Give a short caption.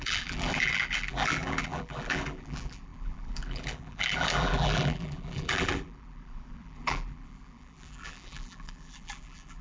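Hard plastic Lego Duplo bricks and toy truck parts being handled and fitted together: sharp clicks, knocks and short rattles, with plastic scraping on plastic.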